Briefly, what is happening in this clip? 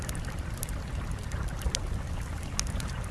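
Steady rushing ambient noise, heavy in the low end, with scattered sharp crackles throughout: the masking background track of a subliminal audio.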